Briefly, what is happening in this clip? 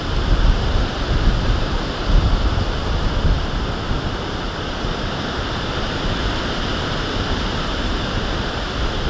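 Gusty wind buffeting the microphone.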